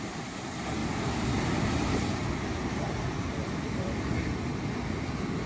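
Heavy ocean surf crashing and rushing, swelling to its loudest about one and a half seconds in, with wind buffeting the microphone.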